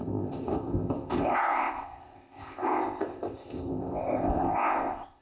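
A dog growling and grumbling in three rough bouts, loudest a little under one and a half seconds in and again near the end.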